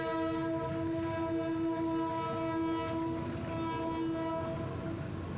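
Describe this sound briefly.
Diesel locomotive horn sounding a chord of several steady notes.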